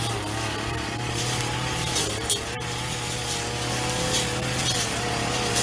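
Backpack brush cutter's small engine running steadily as its head cuts through tall weeds, with a couple of sharp ticks about halfway through.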